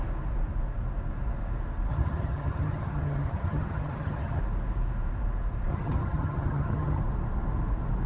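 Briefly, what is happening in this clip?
Car on the move: steady road and engine noise with a heavy low rumble.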